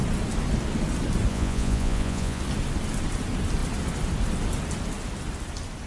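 Rain falling, with scattered drops ticking and a low rumble of thunder underneath, fading out gradually over the last couple of seconds.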